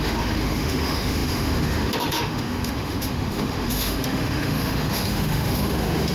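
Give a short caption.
Steady street traffic rumble.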